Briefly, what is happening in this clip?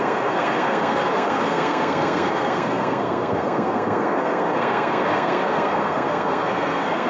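Heavy storm surf breaking and washing up the beach, heard right at the water's edge.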